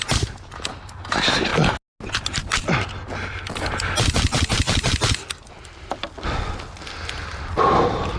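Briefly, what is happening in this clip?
Semi-automatic gunfire in quick strings of shots.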